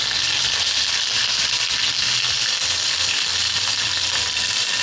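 Curry leaves and fennel seeds sizzling in a little hot oil in a pan: a steady high hiss with a few small crackles.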